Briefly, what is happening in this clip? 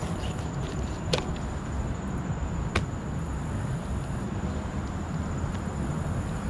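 Fillet knife working on a fish on wooden dock boards, with a few short sharp clicks of the blade against the wood. Under it runs a steady low background noise and a thin steady high whine.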